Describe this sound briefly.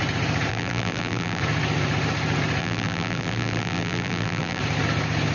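Band sawmill running steadily, its blade cutting lengthwise through a teak log: a continuous machine hum under the hiss of the cut.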